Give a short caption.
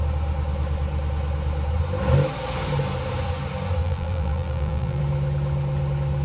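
2014 Ram 1500's 5.7-litre Hemi V8 running, heard at its dual exhaust tips.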